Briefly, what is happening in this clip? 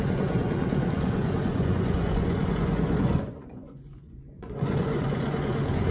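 Domestic sewing machine running at a steady speed in two runs.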